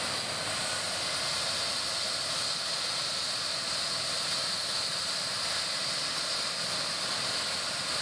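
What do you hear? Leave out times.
Eurocopter EC135 helicopter's twin turbine engines running on the ground: a steady, loud, high-pitched turbine whine and hiss. A few faint tones within it slowly shift in pitch.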